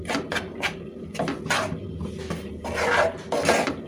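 Wooden spatula stirring grated khoya in a nonstick frying pan as it dry-roasts: light taps against the pan, with two longer scraping strokes, one about a second in and one near the end.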